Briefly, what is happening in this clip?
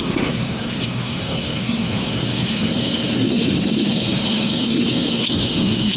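Steady chorus of field insects, a thin high-pitched buzzing hum.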